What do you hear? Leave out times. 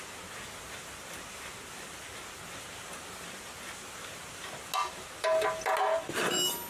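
A steady low hiss.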